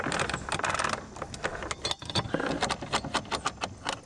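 Anchor chain clinking and rattling in quick irregular clinks as it is hauled through the hands link by link. The chain is being cleared of a tangle: its pile in the locker fell over on itself and jammed when the anchor was let go.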